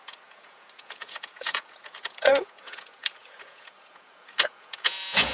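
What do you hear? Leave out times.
Car keys jangling as a key is worked into the ignition.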